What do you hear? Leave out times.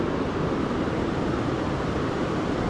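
Steady rushing of a high-running, rocky stream, its water pouring through a white-water riffle.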